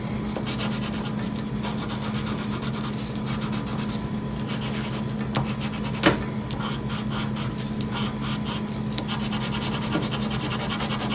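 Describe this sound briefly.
Wax crayon rubbing on paper in rapid back-and-forth strokes, colouring in a section of a drawing, over a steady low hum.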